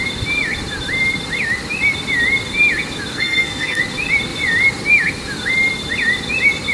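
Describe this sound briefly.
Rufous-bellied thrush singing.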